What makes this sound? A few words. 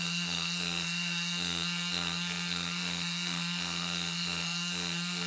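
chainsaw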